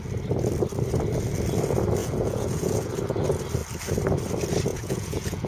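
Deutz-Fahr 5660-HTS combine harvester running, its 6.1-litre six-cylinder diesel engine giving a steady, rough rumble with a few light clicks over it.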